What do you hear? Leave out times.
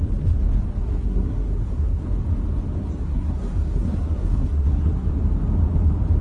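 A car's cabin heard while driving through city streets: a steady low rumble of road and engine noise.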